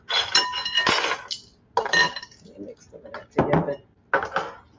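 Metal measuring spoons clinking and knocking against dishes, several separate sharp clinks, the first few with a short ringing tone.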